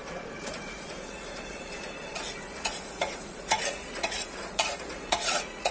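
Food frying on a hot griddle with a steady sizzle; from about two seconds in, a run of sharp metal scrapes and taps as a utensil works the food on the griddle.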